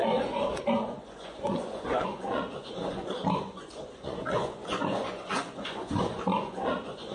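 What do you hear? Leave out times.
A sow and her suckling piglets vocalising.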